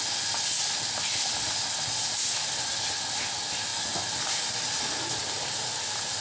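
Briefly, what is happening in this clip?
Stainless steel pot of broth at a rolling boil on a gas stove: a steady bubbling hiss. Two brief clicks.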